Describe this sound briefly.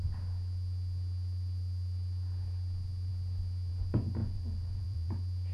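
Steady low hum with a few thumps and knocks from a child moving about on the floor.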